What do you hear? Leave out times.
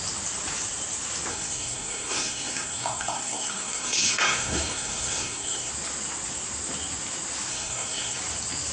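White rabbit eating soursop from a plastic tray: a few faint crunches and sharp clicks.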